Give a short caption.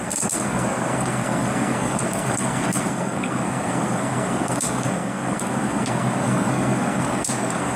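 Crisp papdi wafers breaking and dropping onto a dish of yoghurt, heard as occasional sharp crackles and clicks over a steady background hum.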